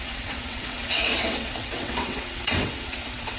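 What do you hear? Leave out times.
Onions, sliced meat and chopped tomatoes frying and sizzling steadily in a frying pan while being stirred.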